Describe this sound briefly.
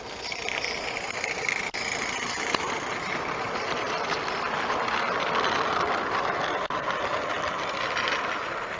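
16 mm scale garden-railway model steam tram running on the track with its train of wagons, a steady running noise full of small clicks.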